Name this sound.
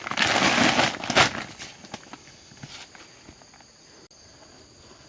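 footsteps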